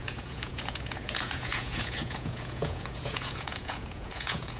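Foil Million Warriors blind-bag packet crinkling as it is handled and torn open by hand: an irregular run of sharp crackles, loudest about one and a half seconds in.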